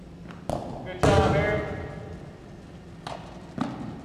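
Rubber playground balls being kicked and hitting the gym floor and wall: four separate thuds, the loudest about a second in, followed by a short pitched, voice-like sound.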